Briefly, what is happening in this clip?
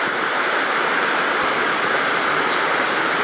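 Steady rushing noise, like running water, throughout.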